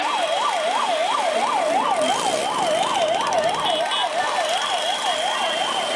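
Ambulance siren yelping, a fast up-and-down wail about three times a second, a little fainter near the end.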